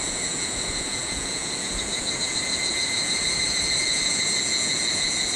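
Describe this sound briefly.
Insects trilling in chorus.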